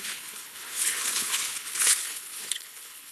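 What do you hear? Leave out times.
Dry grass and leaves rustling and crackling in irregular bursts as a hand pushes through them and handles a knife while picking mushrooms.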